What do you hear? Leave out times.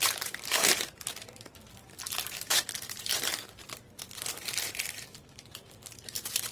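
Foil wrappers of trading-card packs crinkling and crackling as they are handled, in irregular bursts.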